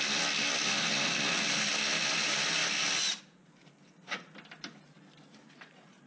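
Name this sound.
power tool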